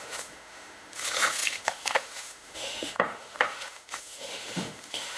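A hand squeezing and kneading damp, crumbly corn masa moistened with chicken broth: irregular wet squishing and crumbling, with a few sharper squelches, busiest about one and a half seconds in and again about three and a half seconds in.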